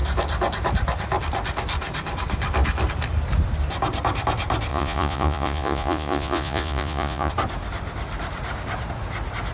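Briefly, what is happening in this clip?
100-grit sandpaper rubbed by hand in rapid back-and-forth strokes over small dented spots on a Honda Civic EF hatchback's door and front fender, scuffing through the paint and primer toward bare metal.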